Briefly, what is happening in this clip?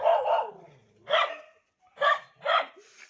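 A dog whining in one long held note.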